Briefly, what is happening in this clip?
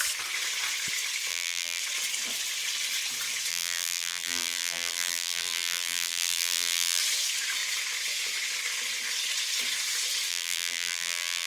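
Raw chicken leg pieces sizzling loudly in hot ghee in a pan, turned now and then with a wooden spoon that gives a few light knocks.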